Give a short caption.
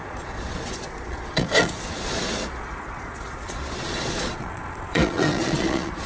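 A knife cutting through a baked pizza, its blade knocking and scraping against the pan beneath: a few sharp taps.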